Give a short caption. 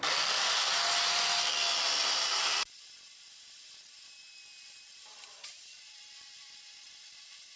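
Motor-driven wooden roller being sanded true with an 80-grit sandpaper block held against it as it spins: a loud, harsh, rasping hiss in two long spells, with the quieter motor hum between them.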